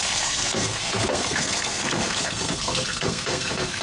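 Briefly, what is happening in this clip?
Washing up in a stainless steel sink: steady running and splashing water, with scattered small clinks and knocks of dishes.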